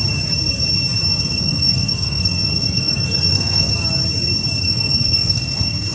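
Steady high-pitched whine held on one pitch without a break, over a dense low rumble.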